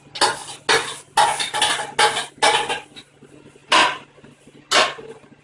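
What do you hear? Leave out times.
Steel utensils clinking and scraping against a metal cooking pot.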